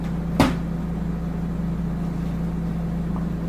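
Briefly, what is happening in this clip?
A steady low electric hum.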